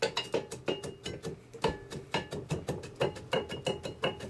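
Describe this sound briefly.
Brake drum being rocked and pulled off the hub of an early Dana 44 axle by hand.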